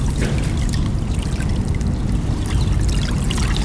Greenwich, UK - Pigeons Nesting by the Lapping Thames
Recorded with a stereo pair of DPA 4060s and a Marantz PMD661.
London, UK, 24 January, 16:25